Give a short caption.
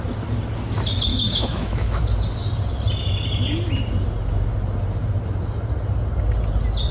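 Outdoor birdsong.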